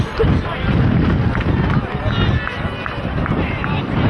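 Pitch-side sound of a Gaelic football match: players shouting brief calls across the field over a steady low rumble.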